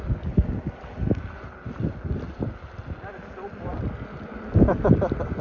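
Wind buffeting a microphone moving at riding speed: an irregular, gusty low rumble. A brief burst of voice comes about four and a half seconds in.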